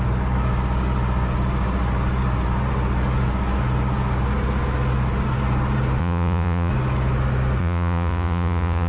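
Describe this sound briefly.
Case IHC 844 XL tractor's four-cylinder diesel engine running steadily, heard from inside the cab.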